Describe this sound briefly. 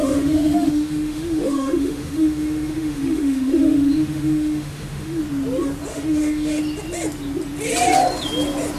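Several male greater prairie-chickens booming on a lek: low, hollow, overlapping moans that run almost without a break, with higher whooping calls curling over them.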